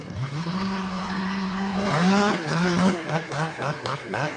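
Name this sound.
chainsaw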